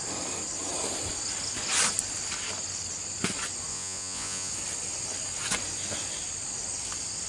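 Steady high-pitched chirring of insects, with a few soft knocks and a brief rustle about one and a half seconds in.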